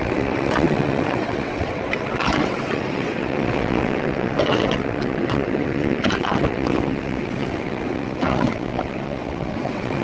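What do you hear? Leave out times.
Toy tractors knocking and clattering against each other inside a woven plastic sack as it is carried and set down.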